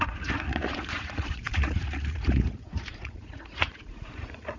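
Shallow muddy water sloshing and splashing as crabs are caught by hand, over a low rumble of microphone handling, with a few sharp clicks near the end.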